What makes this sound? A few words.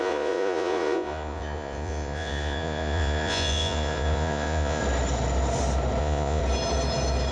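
freight train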